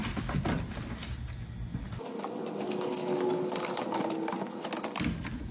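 Scattered light metallic clicks and rattles of a rocker recliner's steel drive rod and mechanism linkage being handled and seated.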